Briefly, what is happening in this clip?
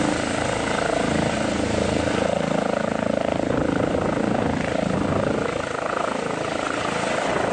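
Eurocopter EC135 twin-engine rescue helicopter at lift-off power: steady turbine and rotor noise with a thin high whine running over it, as it lifts off and climbs overhead.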